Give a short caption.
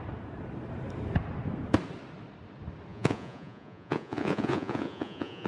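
Aerial fireworks display.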